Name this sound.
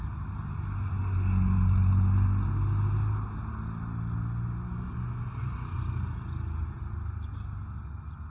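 vehicle engine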